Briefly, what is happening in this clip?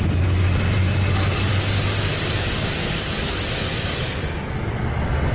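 Hino AK bus diesel engine with a 'jet' exhaust, heard from inside the cabin, pulling hard with a deep drone and a whine that climbs in pitch.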